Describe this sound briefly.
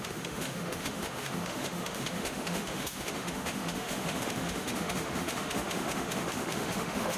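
Several small vintage stationary engines running together, a steady mix of chugging and fast mechanical clatter. Among them is a hopper-cooled engine warm enough for its cooling water to steam.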